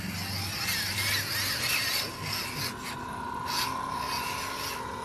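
Small-scale RC crawler trucks' electric motors and gearboxes whining as they crawl over loose rocks, with rasping scrapes and clicks of tyres and chassis on stone. The whine holds one steady pitch and grows stronger about halfway through.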